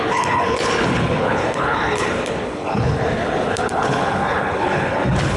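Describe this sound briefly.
Badminton rally.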